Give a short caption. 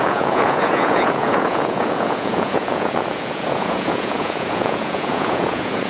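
Surf breaking and washing over a rocky reef shoreline as a continuous rushing noise that swells and eases, with some wind on the microphone.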